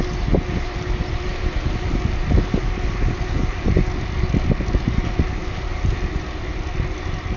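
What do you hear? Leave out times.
Bicycle rolling along an asphalt road: a continuous low rumble with frequent small rattles and knocks, and a faint steady hum throughout.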